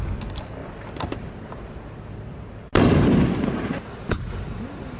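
A 9-shot, 3-inch-shell fireworks cake firing: several sharp reports, the loudest about three seconds in, followed by about a second of dense rushing noise, then another sharp report.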